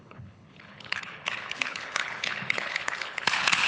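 Audience applauding: a few scattered claps about half a second in, swelling into fuller applause that is loudest near the end.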